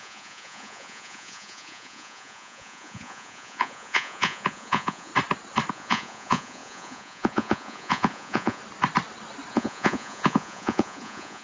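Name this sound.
chopping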